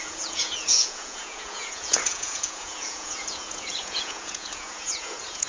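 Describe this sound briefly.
Small birds chirping.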